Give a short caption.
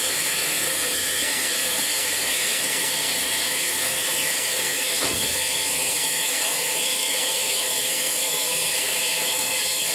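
Steam locomotive hissing steadily with steam.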